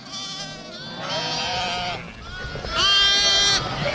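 Sheep bleating in a lambing pen around a ewe and her newborn lamb: three bleats, the third, about three seconds in, the loudest.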